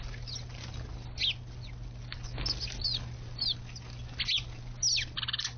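A flock of house sparrows chirping: scattered short, falling cheeps, the loudest about two-thirds of the way in, with a brief buzzy note just before the end.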